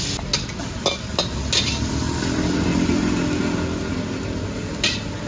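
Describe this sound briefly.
Stir-frying in a wok: food sizzling while a metal spatula strikes and scrapes the pan in about a dozen sharp, irregular clanks. Underneath runs a steady low hum.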